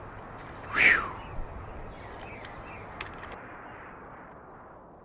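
A steady hiss fading slowly away, with one short cry or whistle falling in pitch about half a second in and a few light clicks after it.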